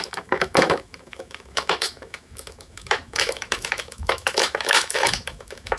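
Clear plastic packaging crinkling and rustling in short, irregular bursts as it is handled, with a sharp click near the end.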